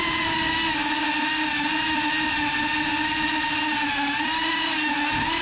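Cinelog 35 cinewhoop FPV drone's motors and ducted propellers whining steadily, heard from the GoPro riding on it, the pitch wavering slightly as the throttle changes.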